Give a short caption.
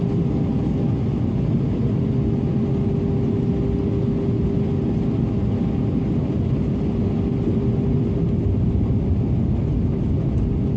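Jet airliner cabin noise in flight: a steady engine drone and rush of air with a constant hum.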